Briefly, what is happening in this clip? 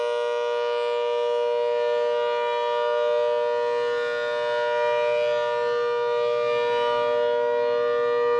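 ACA Hurricane MKII rotating outdoor warning siren sounding a steady alert signal, a continuous two-note chord that swells and fades slightly as the horn turns.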